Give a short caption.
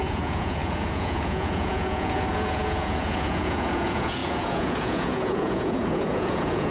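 Diesel engine of the T426 003 rack-and-adhesion shunting locomotive running steadily as it moves slowly past close by, with a deep drone and the rumble of its wheels on the rails.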